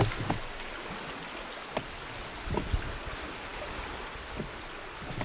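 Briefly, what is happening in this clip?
Water sloshing and dripping around a rowed raft's oar blades and hull in calm water, with scattered small splashes and uneven low wind buffeting on the microphone.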